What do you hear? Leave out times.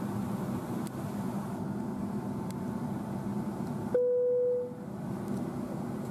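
Steady cabin hum of a Boeing 757-232's Pratt & Whitney PW2037 engines at idle as the airliner taxis slowly toward the gate.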